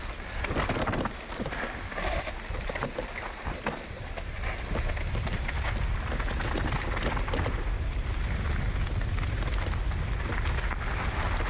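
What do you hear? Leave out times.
Wind rushing over the microphone of an enduro mountain bike riding fast downhill, with scattered knocks and rattles from the bike over rough ground.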